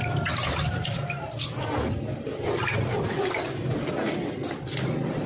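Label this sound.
water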